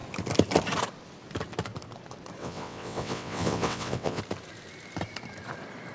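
Hoofbeats of a show-jumping horse cantering on sand footing: an uneven run of dull thuds, with a louder cluster of strikes about half a second in.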